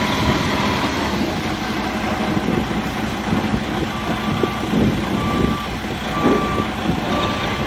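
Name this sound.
truck engine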